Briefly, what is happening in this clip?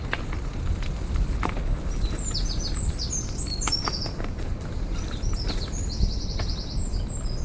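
Wheels rolling over a rough earth path, a steady low rumble with scattered small clicks.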